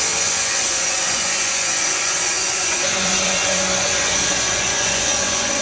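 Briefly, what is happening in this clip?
Homemade electric bandsaw mill sawing through an elm log: a steady hiss of the blade cutting, with a low motor hum underneath.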